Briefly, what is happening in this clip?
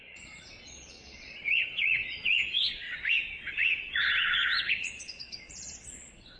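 Songbirds singing in woodland.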